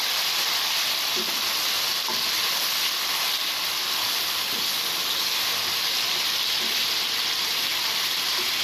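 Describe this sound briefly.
Chopped tomatoes and onions sizzling steadily as they fry in ghee in an aluminium wok, with a few light scrapes and taps of a slotted spatula stirring them. This is the bhuna stage, where the masala is fried down for a few minutes.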